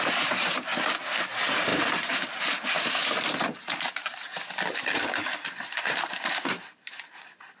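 Rustling and crinkling of bags and packaging as bath products are dug out and handled, with scattered clicks and knocks. A sharp knock comes about six and a half seconds in, and the rustling stops there.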